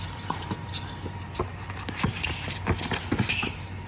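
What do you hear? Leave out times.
A basketball bouncing irregularly during play, with sneakers scuffing and squeaking on the court.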